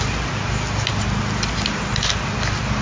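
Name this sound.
drill chuck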